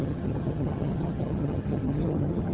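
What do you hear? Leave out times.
Wind buffeting the microphone of a phone carried on a moving scooter: a steady low rumble of rushing air, mixed with the scooter's running and road noise.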